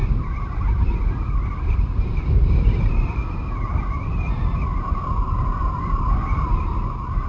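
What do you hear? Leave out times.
Howling wind: a wavering, whistling howl over a steady low rumble.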